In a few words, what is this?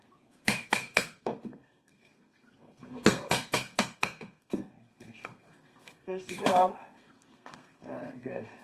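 hammer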